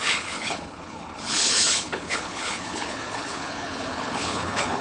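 Swishes and footfalls of a person moving through a martial-arts form on a wooden deck, with one loud hiss about a second in, over a steady background rumble.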